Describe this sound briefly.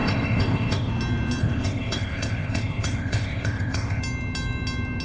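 Waratah double-deck electric train passing over a level crossing: wheel and rail rumble swells as each group of wheels goes by.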